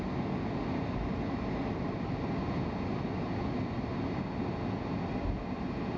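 Steady cabin noise of a jet airliner taxiing, heard from inside the passenger cabin: a low, even rumble of engines and rolling wheels, with a faint high whine.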